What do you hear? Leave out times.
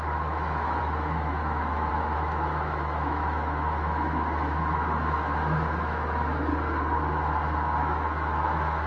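A 75 hp outboard motor running steadily at cruising speed, the boat under way with its wake churning behind.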